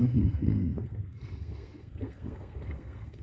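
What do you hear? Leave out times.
A small boat moving on water, with a low rumble of water and boat noise, and a few short stretches of muffled talking.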